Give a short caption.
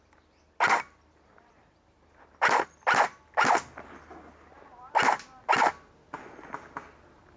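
Airsoft rifle firing about a dozen sharp single shots, irregularly spaced.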